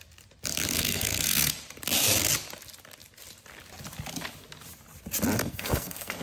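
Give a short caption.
Gift wrapping paper crinkling and packing tape being cut and ripped off a cardboard box.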